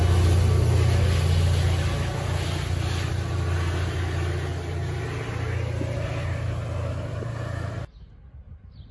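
Diesel locomotive of a commuter train running under power as it pulls away, a loud steady low engine drone with the rumble of the train, easing off slightly. About seven and a half seconds in it cuts off suddenly, leaving faint bird chirps.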